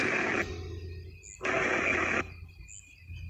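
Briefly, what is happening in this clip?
Ghost-box (spirit box) app playing through a speaker.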